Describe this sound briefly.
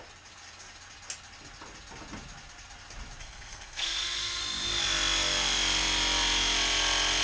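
Cordless power tool working on copper water pipe: a few handling clicks.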